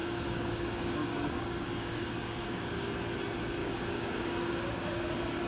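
Subway train heard from inside the car: a steady running rumble with a constant hum, and a faint rising whine near the end.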